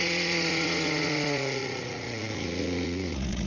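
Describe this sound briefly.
Portable fire pump engine idling steadily.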